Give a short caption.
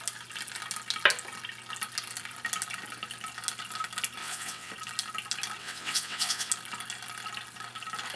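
A thin stream from a bathroom sink tap trickling into a small ceramic cup set over the drain, with a steady low hum underneath.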